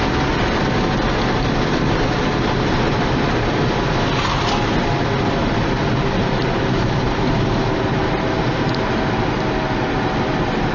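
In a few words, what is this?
car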